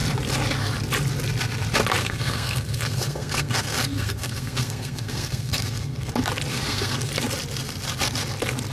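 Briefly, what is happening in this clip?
Hands crumbling lumps of dry sand-cement mix into a shallow pan of water: steady gritty crunching and grit falling into the water, with a handful of sharp cracks as pieces snap off.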